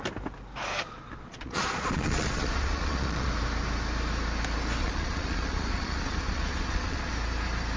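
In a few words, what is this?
car engine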